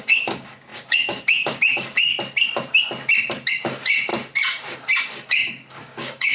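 Lie-Nielsen No. 66 beading tool's steel blade scraping along a fluted wooden strip in quick back-and-forth strokes, about four a second, each stroke a squeaky scrape that sounds horrible. The strokes pause briefly about a second in and again near the end.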